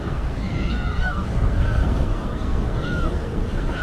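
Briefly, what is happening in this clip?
Sea surf washing steadily on a beach, with many short, arching bird calls over it for most of the stretch.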